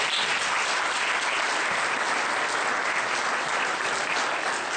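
Congregation applauding: a steady, loud burst of many people clapping together.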